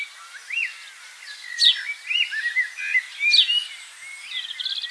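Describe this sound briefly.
Birds chirping and calling: short rising-and-falling whistles and quick sharp chirps.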